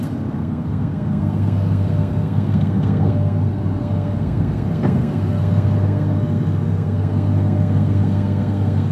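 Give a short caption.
Link-Belt tracked hydraulic excavator's diesel engine running steadily under load while it digs and swings its bucket, with a steady whine over the low engine hum.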